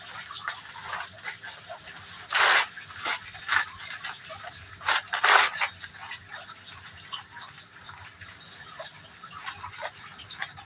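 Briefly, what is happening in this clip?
Hands pressing and spreading potting soil in a plastic seedling tray: faint, soft crumbling and rustling.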